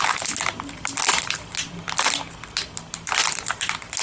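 Plastic blind-bag toy packet crinkling in irregular bursts as it is squeezed and pulled open by hand from a small hole.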